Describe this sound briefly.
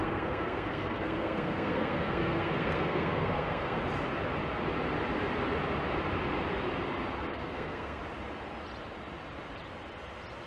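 Boeing 737-800's CFM56-7B jet engines running as the airliner rolls out along the runway after touchdown.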